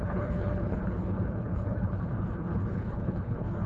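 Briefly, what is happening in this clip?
Diesel locomotive engine running steadily under load while hauling a heavy freight train of about 1100 tonnes, heard from the locomotive. It is a constant drone with a steady higher hum above it.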